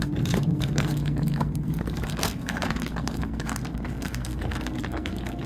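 Clear plastic bag crinkling as it is handled and pulled at by hand, a run of irregular crackles with one sharper crackle a little under two and a half seconds in.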